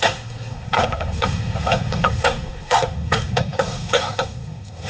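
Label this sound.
spatula scraping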